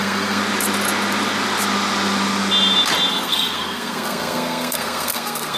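Nissan Skyline R33 GT-R's RB26DETT twin-turbo straight-six idling through a Tomei Ti Racing exhaust. A car door shuts with a sharp knock about three seconds in.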